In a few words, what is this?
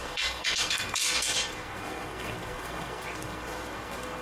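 caulking gun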